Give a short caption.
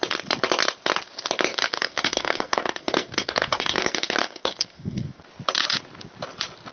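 High-current DC arc from four 12 V lead-acid batteries in series (about 48 V), shorted through a copper rod into a computer motherboard: rapid, dense crackling and snapping as the arc burns through the board.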